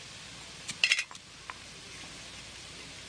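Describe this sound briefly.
Short clinks of steel spoons and small metal spice cups as spices go into a clay cooking pot, in a few brief clusters.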